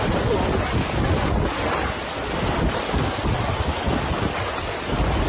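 Fast whitewater rushing and churning around an inflatable raft, with wind buffeting the microphone in irregular low thumps.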